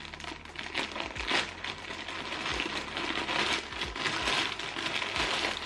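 Plastic mailer bag crinkling and rustling steadily as it is pulled open and rummaged through, with the small plastic sachets inside rustling against it.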